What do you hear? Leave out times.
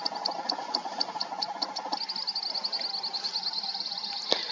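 Steady ambience of rapid, regular high-pitched chirping, typical of insects such as crickets.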